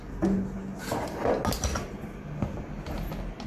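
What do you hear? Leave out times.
Irregular clicks, knocks and rustling from handling and light work in a small room, with no engine or other machine running.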